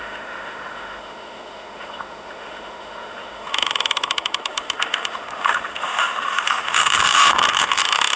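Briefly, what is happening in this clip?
Overhead fishing reel clicking in rapid runs while a heavy fish is fought on the line.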